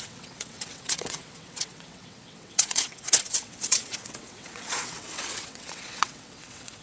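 A cat wand toy with fabric wings fluttering and rustling as it is swung and jerked about: a run of short, sharp rustles that stop about six seconds in.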